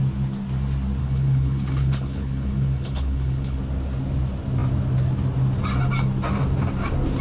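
Dragondola gondola lift station machinery running with a steady low hum, heard from inside a moving cabin. Near the end, a run of clanks and rattles as the cabin moves along the station track toward the exit.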